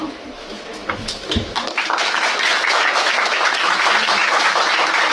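Audience applauding in a hall: a few scattered claps at first, swelling into full, dense applause about one and a half seconds in.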